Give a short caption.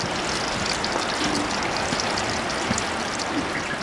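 Steady rush of meltwater running under a snowfield.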